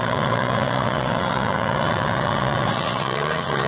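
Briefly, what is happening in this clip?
Heavy truck diesel engine with a straight-through exhaust running at a steady idle.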